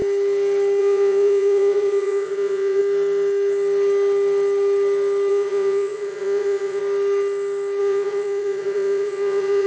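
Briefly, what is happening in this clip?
CNC router spindle running with a steady high whine as its small engraving bit cuts grooves into an acrylic sheet, throwing off plastic chips.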